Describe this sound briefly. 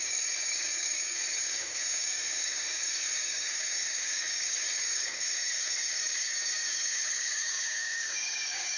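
Hydraulic band saw cutting through steel angle, the blade ringing with a steady high-pitched whine.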